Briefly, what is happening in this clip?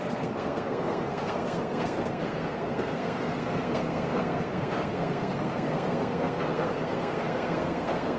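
Chicago L rapid transit train running, heard from inside the car: steady wheel and rail noise.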